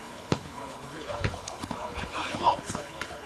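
Football being kicked on a grass pitch: one sharp thud under half a second in, then a few lighter knocks, with players' voices calling across the field.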